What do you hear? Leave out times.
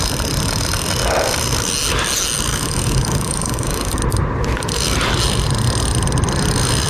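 Spinning reel being cranked to retrieve a lure, its gears whirring steadily over a low rumble.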